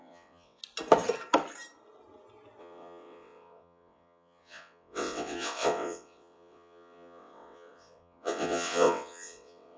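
A perforated metal skimmer clatters and scrapes against the side of a metal pot in three short bursts as battered peanuts are stirred and lifted from the frying oil. Between the bursts there is a faint, steady bubbling of the hot oil.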